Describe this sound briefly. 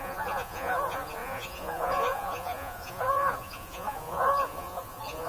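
A flock of Canada geese honking, many calls overlapping one another without pause.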